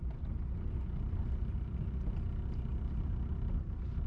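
Outboard motor of a small fishing boat running steadily: a continuous low hum under an even wash of noise.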